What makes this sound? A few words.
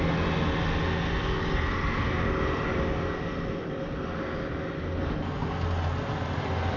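skid steer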